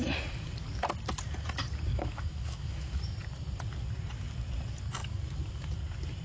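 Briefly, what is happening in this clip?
Steady low rumble of outdoor background noise.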